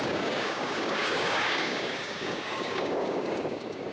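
A-10 Thunderbolt II jet passing overhead, the steady rushing noise of its twin turbofan engines, dipping slightly about two seconds in.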